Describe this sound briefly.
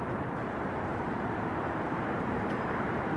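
Steady rushing roar of an Airbus A330's twin jet engines as it climbs away after takeoff, with wind buffeting the microphone.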